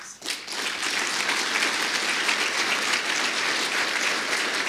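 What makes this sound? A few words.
audience applause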